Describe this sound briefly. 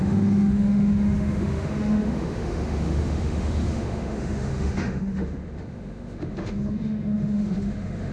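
Valmet 840 forwarder's diesel engine running under crane work, its hum swelling and easing as the hydraulics take load. A few short knocks come as logs are handled in the grapple.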